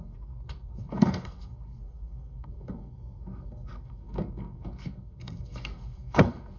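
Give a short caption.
A cat batting and biting a catnip toy mouse on a hard floor, with irregular knocks, taps and thuds from its paws and the toy striking the floor and the legs of a wooden stand. A low steady hum runs underneath.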